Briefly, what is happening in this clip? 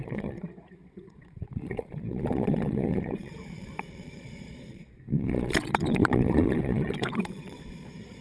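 A scuba diver breathing underwater through a regulator.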